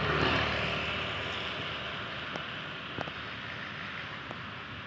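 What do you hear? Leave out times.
Motorcycle passing close by on a wet road.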